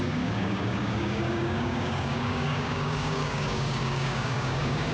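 A pack of dirt-track stock cars racing around the oval, several engines running together at a steady, loud level as the field goes by.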